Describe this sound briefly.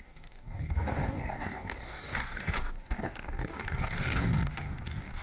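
Scuba diver breathing through a regulator underwater.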